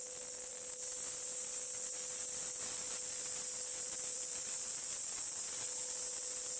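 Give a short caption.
Weidner single-disc rotary floor scrubber running steadily on a stone floor: a constant motor hum under a strong, even hiss.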